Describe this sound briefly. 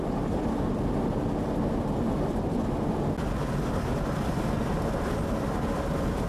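Steady road and engine noise of a vehicle driving at speed on a highway.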